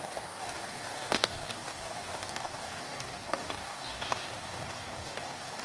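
Steady outdoor background hiss with a few sharp, scattered clicks, the loudest about a second in and another near the end.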